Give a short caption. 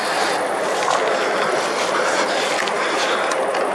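Steady, even outdoor background noise.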